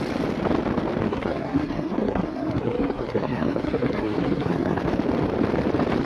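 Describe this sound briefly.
Steady running noise of a moving vehicle.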